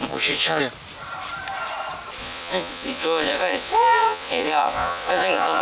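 Speech: a young man talking in Hmong, with a pause of about two seconds near the start.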